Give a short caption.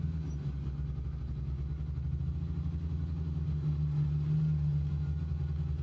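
Unimog engine running steadily under load as it crawls along a rough forest trail, heard from inside the cab.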